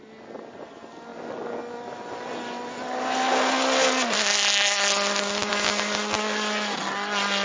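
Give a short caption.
Rally car engine at high revs as the car drives hard along a gravel stage.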